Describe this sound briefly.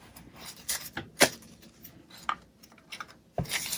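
Paper banknotes being handled and sorted: quiet, scattered rustles, flicks and crisp snaps of bills as they are fanned through and slid into a clear plastic cash-binder sleeve, with a few sharper snaps standing out.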